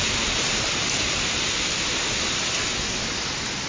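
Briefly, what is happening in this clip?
Heavy rain and gusting wind of a severe storm, a steady hiss with a few faint scattered ticks.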